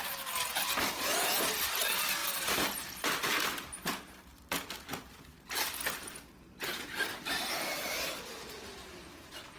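Traxxas X-Maxx RC monster truck's brushless electric motor whining up and down as it drives over dirt jumps, with tyre noise and a series of sharp thumps and clatters from landings, the loudest about three seconds in. Later there are fewer, lighter knocks, and near the end the motor whine falls away as the truck slows.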